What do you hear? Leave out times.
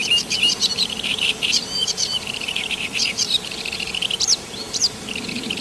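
Small birds chirping, many short high chirps in quick runs over a quiet outdoor background.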